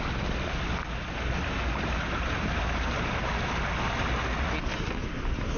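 Water running in a small stone-lined channel, a steady rushing hiss, with low wind rumble on the microphone.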